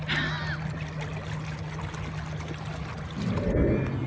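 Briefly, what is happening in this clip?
Water trickling and lapping around a small inflatable boat whose electric outboard runs almost silently, over a steady low hum.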